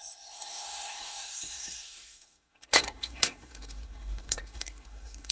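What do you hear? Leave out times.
An electric drill boring through a thin metal jar lid in three bursts.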